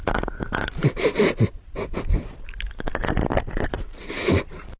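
A dog sniffing and snuffling at a small microphone held right to its nose, heard close up through that microphone as a quick run of sniffs and scrapes. It cuts off suddenly near the end.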